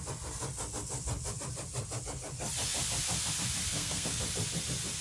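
Steam engine sound: a fast, even chuff of about six beats a second for the first two and a half seconds, then a steady hiss of steam, over a low rumble throughout.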